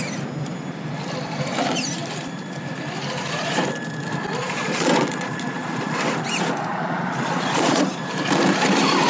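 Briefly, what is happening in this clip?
Traxxas TRX-4 Sport RC crawler climbing over rocks: its small electric motor and gears run steadily, and its tyres and chassis knock sharply against the stone several times.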